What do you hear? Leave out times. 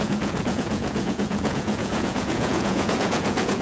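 LMS Black Five two-cylinder 4-6-0 steam locomotive hauling a train, its exhaust beating in a fast, steady rhythm over the running noise of the carriage, heard from a carriage window just behind the engine.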